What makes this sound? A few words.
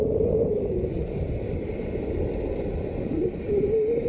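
jet turbine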